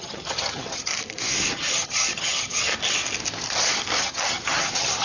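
Fine-grit sandpaper rubbed back and forth by hand over a small picture frame, a faint scratchy hiss in quick repeated strokes. It is scuffing the frame's slick finish to give it tooth for paint.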